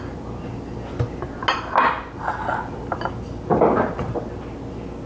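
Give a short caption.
Kitchen tongs clinking against a glass bowl and a plastic blender cup as strawberries and banana pieces are dropped in: a string of irregular clinks and taps.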